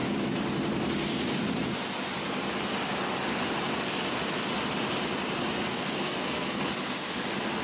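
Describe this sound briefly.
Bottled-water production line machinery running: a steady mechanical hum and rattle of blow-moulding, filling and conveyor machines, broken several times by short hisses of released compressed air.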